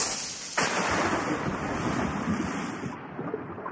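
A person plunging into water: a sudden splash, a second sharper splash under a second in, then churning, rushing water that turns muffled about three seconds in.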